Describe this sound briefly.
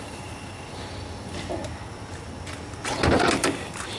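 Cab door of a 1954 Ford F-100 being unlatched and opened.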